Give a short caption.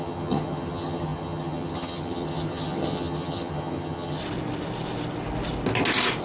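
A lighter being struck to singe the edges of a satin ribbon leaf.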